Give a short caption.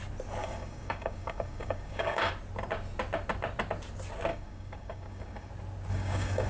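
Metal fork crimping a pastry lid onto an enamel pie dish.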